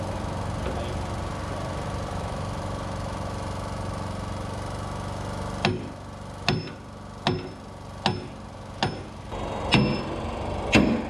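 Sledgehammer driving a steel pin into an excavator thumb's mounting bracket: about eight sharp, ringing metal-on-metal strikes, a little under a second apart, from about halfway through. Before that, a steady droning noise.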